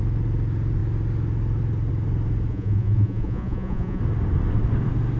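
Suzuki SV650S's 645 cc V-twin engine running steadily while the motorcycle is ridden along the road, growing a little louder about four seconds in.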